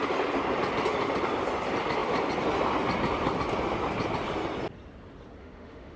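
Passenger coaches of an express train rushing past at speed, a loud rush of wheel and rail noise with clattering wheels. It cuts off suddenly about four and a half seconds in, leaving only faint background noise.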